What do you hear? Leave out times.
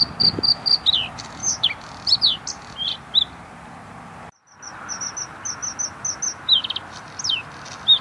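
A bluethroat (Luscinia svecica) singing. Quick varied phrases of high notes come first.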